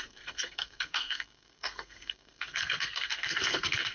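Computer keyboard typing: a few scattered keystrokes, a short pause, then a quick run of keys in the second half.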